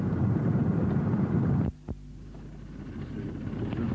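Loud rumbling noise of a car driving on a gravel road, heard from inside the car. It cuts off abruptly about two seconds in, and a quieter steady engine hum follows and slowly grows louder.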